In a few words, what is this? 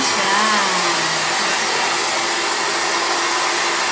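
hair dryer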